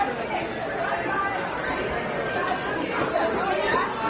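Overlapping chatter of many shoppers' voices in a busy store, steady throughout, with no single voice standing out.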